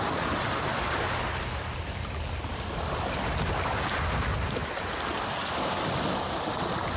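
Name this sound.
waves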